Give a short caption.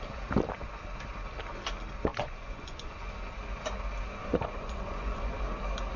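Slurping and sucking of liquid from cups held to the lips.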